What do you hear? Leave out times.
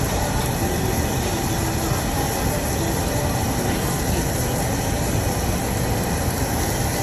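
Meat sizzling on a tabletop yakiniku grill plate: a steady hiss over a constant low hum.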